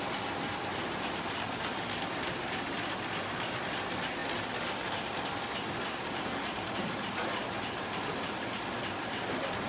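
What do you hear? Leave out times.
Automatic snack-bar feeder and flow-wrap packing machine running at production speed: a steady, dense mechanical clatter of gears and moving parts.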